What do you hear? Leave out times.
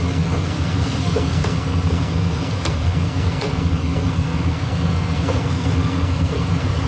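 Kitchen exhaust fan running with a steady, loud low hum. A wooden spatula clicks and scrapes against a nonstick frying pan now and then.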